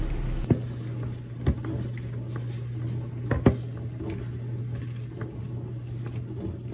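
A whisk and spatula stirring thick brownie batter in mixing bowls, with a few sharp knocks of the utensils against the bowls, over a steady low hum.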